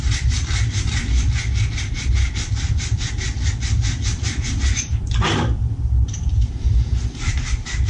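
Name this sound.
wire brush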